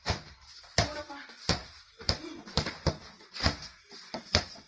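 A rubber basketball being dribbled on a concrete court, bouncing about once every two-thirds of a second, with children's voices faintly in between.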